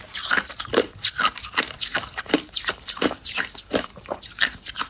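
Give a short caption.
Hard clear ice being bitten and chewed close to the microphone: many sharp cracks and crunches in quick succession.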